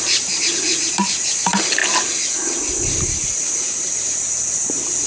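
Steady high-pitched chirring of insects, with two short clicks a little over a second in and a soft low thud around three seconds.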